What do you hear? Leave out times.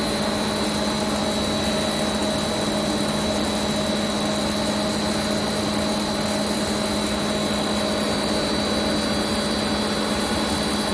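Dry pet food extrusion line running: a steady machine drone from the extruder and its drive motors, a constant low hum with a thin high whine over it.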